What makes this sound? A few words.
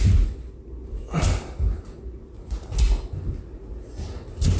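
footsteps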